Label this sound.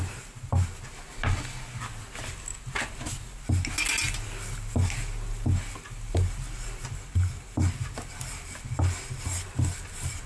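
kitchen utensils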